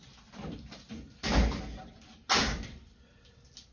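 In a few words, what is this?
scrap metal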